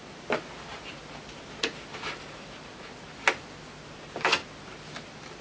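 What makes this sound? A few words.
handling objects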